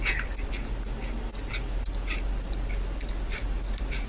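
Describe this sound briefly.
Crunching and chewing of a Doritos Dinamita stick, a rolled tortilla chip.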